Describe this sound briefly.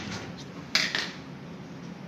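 Tin snips cutting wire mesh at the edge of a stove: a handful of short, crisp snips and metallic clicks.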